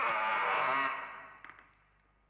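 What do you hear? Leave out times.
A door latch clicks.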